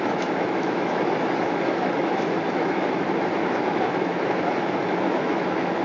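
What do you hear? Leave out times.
Steady cabin noise of a Boeing 767-300 airliner on final approach, with the engines running and air rushing over the wing and its fully extended flaps.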